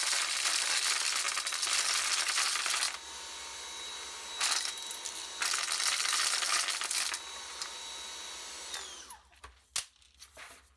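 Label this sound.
vacuum cleaner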